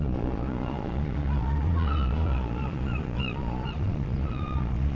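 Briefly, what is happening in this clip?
Birds calling in short honks and squawks that bend in pitch, scattered through, over a steady low rumble.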